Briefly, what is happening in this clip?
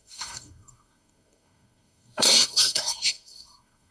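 Steel kitchen utensils clinking: two faint clicks.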